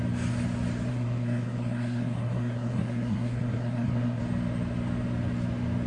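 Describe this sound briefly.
Microwave oven running with a steady low electrical hum, defrosting a stick of frozen butter.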